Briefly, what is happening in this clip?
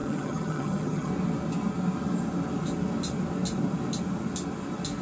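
Steady roar of the forge running, with light metallic clicks as a hot iron bar is worked into a scroll at the anvil.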